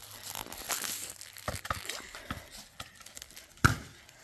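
Dull thumps of a ball being struck by hand: a few scattered hits, then two louder ones near the end, less than a second apart.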